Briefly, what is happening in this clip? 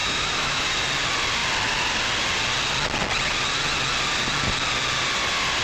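Quadcopter's electric motors and propellers whining steadily, the whine drifting up and down in pitch as it flies.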